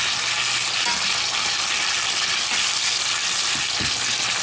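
Bison porterhouse steak sizzling steadily in foaming butter in a cast iron skillet while a spoon bastes it. There are a couple of light clicks of the spoon against the pan.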